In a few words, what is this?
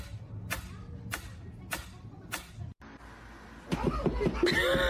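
metronome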